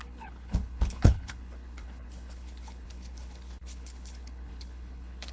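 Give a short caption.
Metal hand tools and hardware clinking and knocking against the steel frame while the treadmill upright is bolted to its base.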